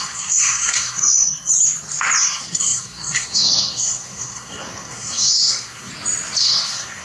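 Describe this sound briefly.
Small birds chirping faintly in short, high calls, repeated irregularly throughout.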